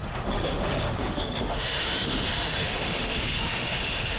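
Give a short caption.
Pennsylvania Railroad #643, an 0-6-0 steam locomotive, rolling along the track, heard close to its running gear: a steady rumble and wheel-on-rail clatter.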